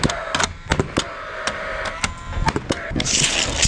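Paslode cordless framing nailer firing nails into a timber roof truss: several sharp shots a second or so apart, with a faint whine between them. A short hiss comes near the end.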